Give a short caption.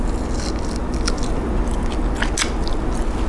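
Close-miked eating: a person chewing and crunching a meal of rice, crisp fried danggit (dried fish) and beef tapa eaten by hand, with many small irregular clicks and a few louder crunchy rustles.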